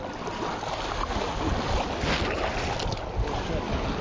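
Shallow surf washing around rocks, with wind buffeting the microphone, and a brief splash about halfway through.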